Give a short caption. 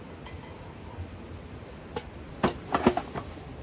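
Metal camping gear clinking on the hooks of a kitchen rack.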